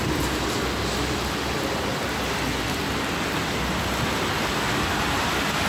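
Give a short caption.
Rain falling on wet paving, a steady hiss with a low traffic hum under it.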